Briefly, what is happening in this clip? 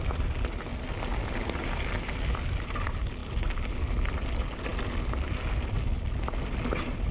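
Full-suspension mountain bike descending loose dirt over hard pack: knobby tyres crunching over grit and small stones, with scattered rattles and clicks from the bike throughout. A heavy low rumble of wind on the microphone runs under it.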